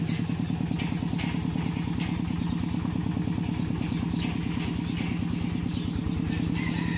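Small engine of the vehicle towing a loaded farm trailer, running steadily with a fast, even beat just after it has been started, as the trailer pulls away.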